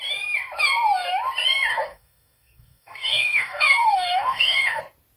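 Recorded cat meowing played from the small speaker of a children's sound book, sounding thin with no low end. The same clip of about two seconds plays twice, with a pause of about a second between.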